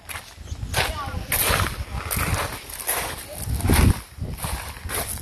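Footsteps crunching on gravel and loose dirt, an uneven run of strokes with a louder cluster about three and a half seconds in, over a low rumble.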